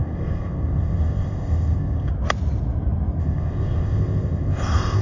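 A golf iron, a 6-iron, strikes the ball once out of the rough: a single sharp click about two seconds in. A steady low rumble runs underneath, with a brief hiss about four and a half seconds in.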